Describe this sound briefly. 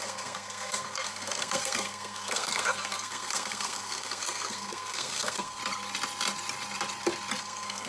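Electric juicer running: a steady motor hum under constant crunching and crackling as vegetables are crushed and pressed through it.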